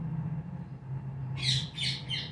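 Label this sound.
parakeet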